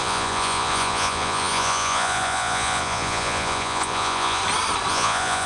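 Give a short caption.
Onboard sound of an off-road RC buggy racing on a dirt track.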